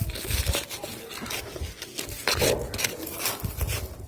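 A wooden digging stick scraping and crunching into dry, stony garden soil, loosening the earth around a radish root, in irregular scrapes and crackles.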